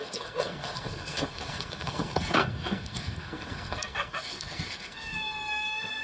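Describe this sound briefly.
A faint animal call.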